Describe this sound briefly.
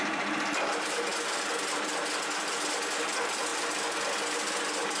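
1K62 engine lathe running steadily, a dense mechanical hum and rattle of its geared headstock with several steady tones.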